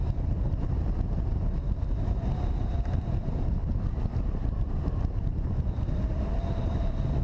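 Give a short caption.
Steady rush of wind over the microphone of a camera mounted on a hang glider in flight.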